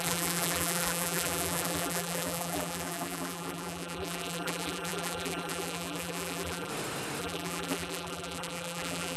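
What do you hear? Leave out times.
Ford 5.4-litre 3-valve Triton V8 idling steadily, running quietly on newly replaced cam phasers, with only the fuel injectors' tick left.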